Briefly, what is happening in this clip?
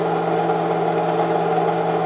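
Movie film projector running: a steady mechanical whir and hum from its motor and film transport.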